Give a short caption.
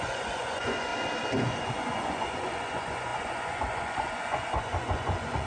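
Handheld hair dryer blowing steadily on high, drying wet paint on a canvas, with a few light knocks from handling over it.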